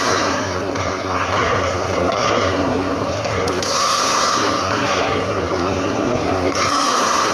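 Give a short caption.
Sheet-metal work at a steel bench: repeated light taps and clinks of metal on metal.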